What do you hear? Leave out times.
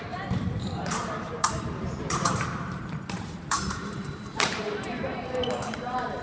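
Sharp clicks and knocks from an épée bout.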